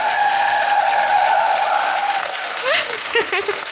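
Studio audience applauding, with a long drawn-out vocal 'ooh' held over the clapping for the first couple of seconds, then brief calls.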